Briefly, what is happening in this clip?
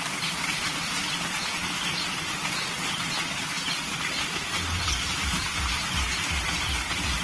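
Outdoor ambience.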